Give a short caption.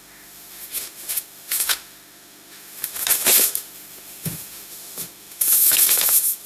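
Paper and packing material rustling and crinkling as hands take items out of a cardboard box.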